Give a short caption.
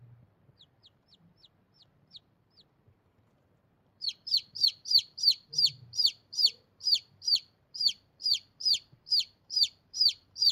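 Newly hatched chicken chick peeping.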